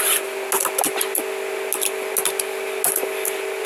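Computer keyboard keys being typed: a run of irregular sharp keystroke clicks, some in quick pairs, as a short password is entered.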